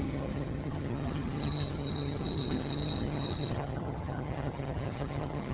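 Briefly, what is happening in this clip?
Electric suburban local train running at speed, heard from the open doorway: a steady loud rumble of wheels on the track and rushing air.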